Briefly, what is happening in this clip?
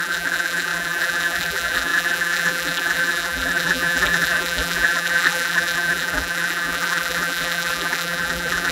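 Muffled noise of a Yamaha TDM motorcycle on the move, heard through an action camera's sealed waterproof case.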